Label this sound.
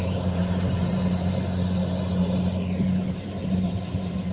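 combine harvester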